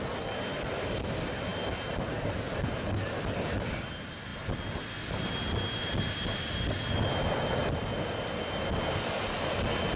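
Jet engines of jet-powered drag-racing funny cars running at the start line, afterburner lit: a loud, steady rushing roar with a high turbine whine over it, easing briefly about three and a half seconds in before building again.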